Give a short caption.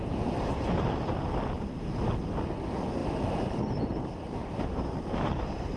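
Skis scraping and chattering over snow under wind buffeting the action camera's microphone.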